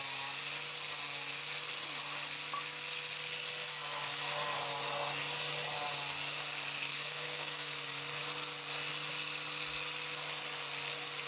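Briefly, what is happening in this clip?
A power tool running steadily: its motor hums at a constant pitch under a loud, even hiss as it works material.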